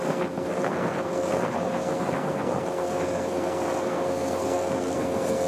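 Motorboat engine running steadily at speed, a constant drone, with wind buffeting the microphone.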